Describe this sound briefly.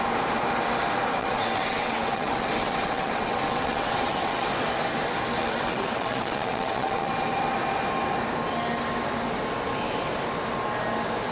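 JR West 700 series Rail Star Shinkansen train moving slowly along the platform. Its running noise is steady.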